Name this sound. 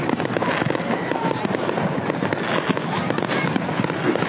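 fireworks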